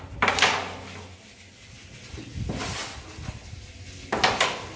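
Carrom game being played: the striker is flicked across the board and clacks into the coins, several separate sharp clacks with short sliding rasps, the loudest about half a second in and again just after four seconds.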